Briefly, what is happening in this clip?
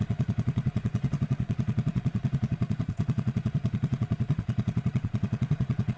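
Motorcycle engine running steadily at idle, with a fast, even exhaust beat and no revving.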